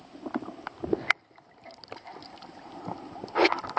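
Water around a submerged camera: muffled sloshing with scattered clicks and knocks. About three and a half seconds in comes a louder splash and gurgle as the camera breaks the surface.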